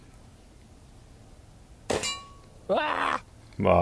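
Diana 54 Airking Pro spring-piston air rifle firing once about two seconds in: a sharp crack followed by a brief metallic ring.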